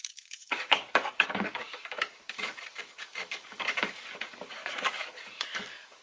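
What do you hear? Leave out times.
A thin clear plastic storage box being handled and the edges of its cut holes scraped with a small deburring blade: irregular scratchy scrapes, rubs and light knocks of stiff plastic.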